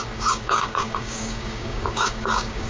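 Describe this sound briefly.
Chalk pencil scratching across an acrylic-painted canvas in short back-and-forth sketching strokes, coming in small quick groups with pauses between.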